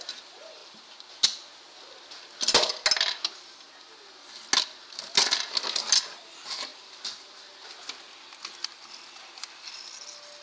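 Plastic Rubik's cube being turned by hand: irregular sharp clicks and short clattering runs of clacks as the layers snap round, the busiest runs about two and a half seconds in and again around five and a half seconds in.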